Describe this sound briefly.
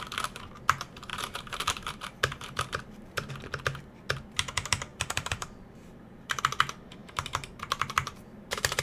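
Typing test on a custom 60% mechanical keyboard with Gateron Brown tactile switches on a carbon fibre plate in a bamboo case: a fast, dense clatter of keystrokes in runs, with brief pauses between them.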